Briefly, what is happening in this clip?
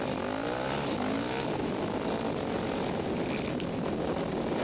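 Yamaha WR450 dirt bike's single-cylinder four-stroke engine heard from on board, revving up and down through the gears as it rides over rough ground.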